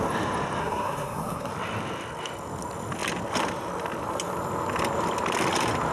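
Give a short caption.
Fat-tyre e-bike rolling along a trail: steady rolling rumble.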